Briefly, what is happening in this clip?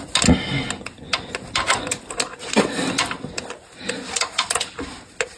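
Light, irregular clicks and taps of metal fittings being handled as a fuel line fitting is lined up and worked onto a mechanical fuel pump.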